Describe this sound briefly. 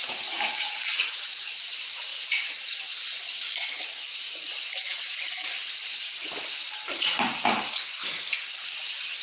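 Mukbang eating sounds: chewing of chicken Caesar salad with sharp mouth and utensil clicks scattered through.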